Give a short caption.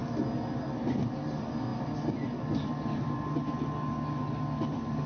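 JR East 115 series electric multiple unit running, heard from the cab: a steady rumble of wheels on rail with a constant low hum and a faint higher whine from the traction motors.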